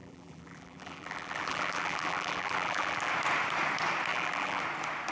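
Audience applauding, building up about a second in and easing off near the end, with a few sharp, close individual claps standing out.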